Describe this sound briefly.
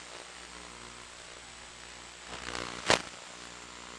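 Steady hiss of radio static with a faint hum underneath, broken by sharp crackling pops.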